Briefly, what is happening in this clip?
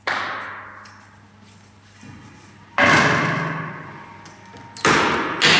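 Tyre changer being worked by hand: four sharp knocks, each ringing out briefly, as the tyre is handled on the alloy rim and the mounting head is positioned.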